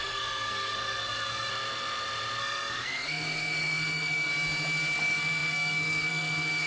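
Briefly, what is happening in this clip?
Electric drive motor of a radio-controlled model fireboat whining steadily.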